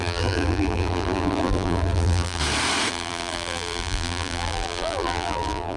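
Fireworks barrage: a continuous low rumble of bursts with a dense crackling hiss over it, thinning out near the end as the shells burn out. Crowd voices are mixed in.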